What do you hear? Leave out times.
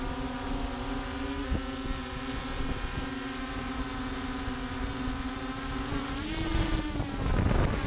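Multicopter's electric motors and propellers humming at a steady pitch, heard on the copter's own microphone.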